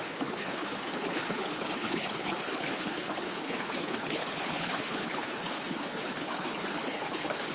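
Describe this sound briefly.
Small stream cascading over rocks and splashing into a wire-mesh basket fish trap, a steady, unbroken rush of water. A thin, steady high tone sits above it.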